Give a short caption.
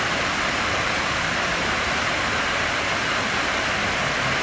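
Water rushing over a small stepped ledge cascade on a creek.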